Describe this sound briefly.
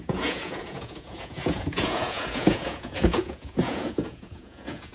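Cardboard shipping boxes being handled, with packing tape pulled off a roll to seal a box: irregular scrapes, knocks and tape noises with short pauses between them.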